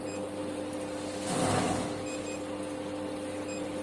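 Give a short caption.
Soprano Titanium diode laser hair-removal machine humming steadily as it runs, its cooling fan and pump going.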